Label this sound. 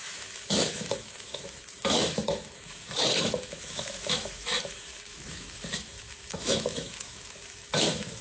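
wok stir-frying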